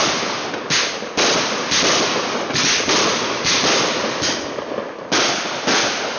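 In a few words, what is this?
fireworks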